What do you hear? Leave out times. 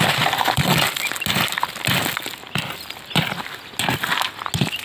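Gravel and stones scraped and knocked against each other as soil is dug through by hand.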